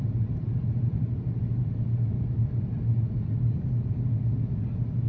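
Steady cabin noise of a jet airliner in descent, heard from a window seat: a constant low rumble of engines and airflow with a strong low hum.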